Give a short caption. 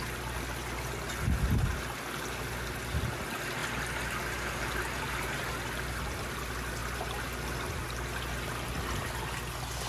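Steady trickle of running water.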